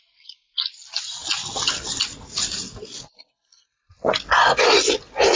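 Close-miked mouth sounds of a person eating: a few short wet smacking clicks, then chewing noise, and several loud breathy bursts near the end.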